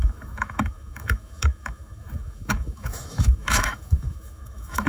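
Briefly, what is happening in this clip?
Irregular small clicks and taps of a radio's antenna accessory parts being handled and turned over.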